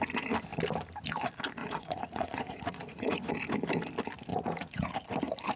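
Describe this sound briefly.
Close-miked wet chewing and slurping of spicy malatang with Chinese glass noodles, full of small wet smacking clicks, with brief lulls between mouthfuls.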